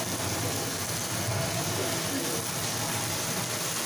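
Soaked, drained Gobindobhog rice frying in a non-stick wok on a gas flame: a steady, quiet sizzle.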